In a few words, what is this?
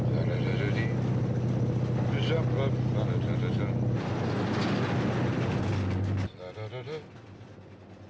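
truck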